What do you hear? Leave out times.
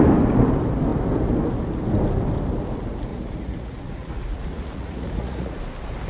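Thunderstorm.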